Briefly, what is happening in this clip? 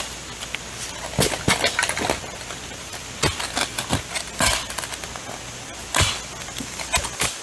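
Shovel blade digging into soil by hand: a quick run of short, sharp scrapes and hits.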